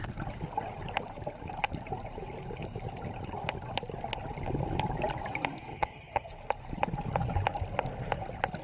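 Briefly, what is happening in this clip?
Underwater sound heard through a camera housing: scuba regulator breathing.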